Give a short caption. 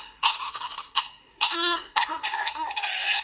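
Baby galah (rose-breasted cockatoo chick) calling repeatedly with raspy calls.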